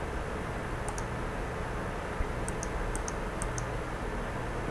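Computer mouse clicking: about four light double ticks, press and release, between one and four seconds in, over a steady hiss.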